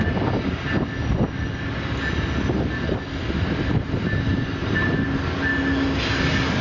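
Amtrak GE P42DC diesel-electric locomotive approaching at low speed: a steady engine drone with a steady hum and a higher whine over it, growing a little louder and hissier near the end as the train draws near.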